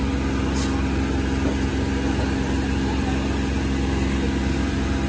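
An engine running steadily, a constant low hum that does not rise or fall, with a short click about half a second in.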